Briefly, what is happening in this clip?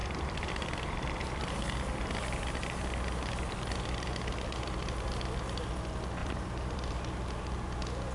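Fire engines' diesel engines running steadily, a low rumble.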